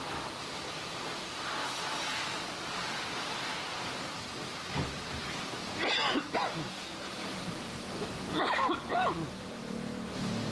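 High-pressure washer jet spraying water onto a motorcycle, a steady hiss throughout, with two brief bursts of voices in the middle.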